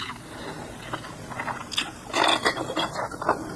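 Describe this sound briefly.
A person chewing and crunching food close to the microphone, in irregular crunches.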